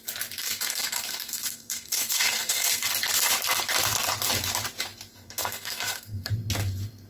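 Shiny trading-card pack wrapper being torn open and crinkled in the hands: a dense, irregular run of crackles and rustles that stops about seven seconds in.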